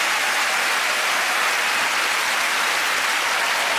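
Theatre audience applauding, steady and sustained.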